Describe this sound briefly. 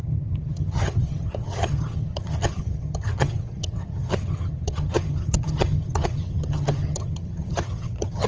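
Footsteps crunching over dry pine needles and twigs, with many irregular sharp snaps and crackles, over a steady low rumble.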